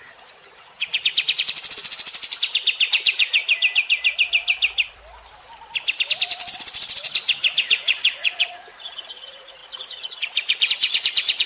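Kapas tembak songbird singing its rapid-fire 'tembak' call: three long bouts of sharp, high notes repeated very fast and evenly, with short pauses between them.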